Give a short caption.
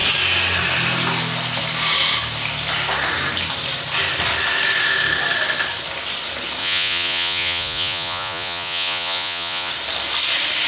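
Pot of sinigang soup boiling under its steel lid on a gas burner, a steady bubbling hiss.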